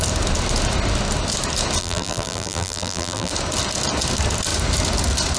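New York City subway D train running on the tracks: a steady low rumble of wheels on rail with frequent clicks and rattles.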